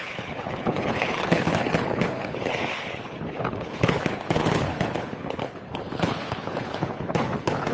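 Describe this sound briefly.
A big fireworks display: many shells bursting in quick succession, their sharp bangs following one another closely and overlapping without a pause.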